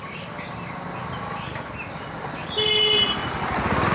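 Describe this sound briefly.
Small motorcycles riding slowly along a narrow lane, engines running with an even pulsing beat. The sound breaks off abruptly a few times.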